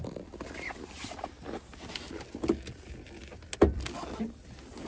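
Rustling and small knocks of someone moving in a car's driver's seat, then one sharp clunk about three and a half seconds in as the bonnet release lever is pulled and the hood latch pops.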